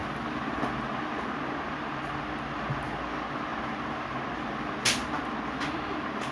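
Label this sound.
background noise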